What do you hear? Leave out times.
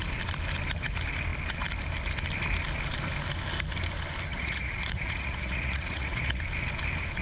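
Semi-truck cab interior at highway speed on a wet road: a steady low drone of engine and road with a hiss of tyres on wet pavement, and scattered crackling ticks of raindrops hitting the windshield.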